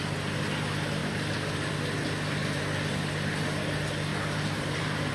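Steady hum of a running motor, with an even hiss over it.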